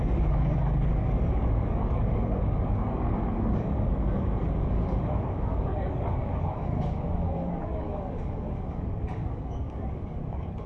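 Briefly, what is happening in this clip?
Steady city street traffic noise: a low rumble with an engine hum held for most of the clip, and people's voices around.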